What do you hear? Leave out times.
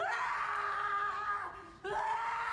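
A stage actor's acted screams: two long, high screams.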